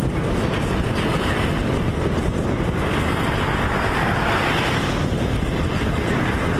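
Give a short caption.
Steady wind rush and road noise from a car moving at highway speed, with wind buffeting a microphone held out of the window.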